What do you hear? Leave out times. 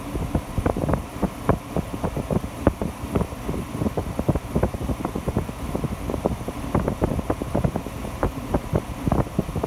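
1962 RCA Whirlpool 8500 BTU window air conditioner with a Tecumseh AU pancake compressor running steadily on high cool, its fan blowing hard.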